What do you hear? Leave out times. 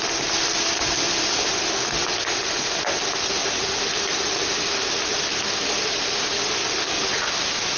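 Mini yeast doughnuts deep-frying in hot oil: a steady sizzle with scattered pops and crackles.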